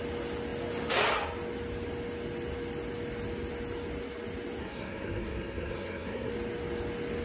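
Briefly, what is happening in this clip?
MultiCam 5000-series CNC router running: a steady rushing hum with a constant whine from the spindle and its dust extraction.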